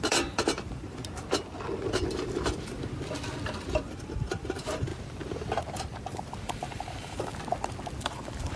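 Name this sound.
wood fire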